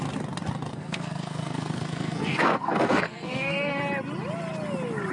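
Motorbike engine running steadily under wind noise on the microphone as two riders move along, with loud gusts about halfway. Near the end a woman's voice holds a high note, then slides down in one long falling tone.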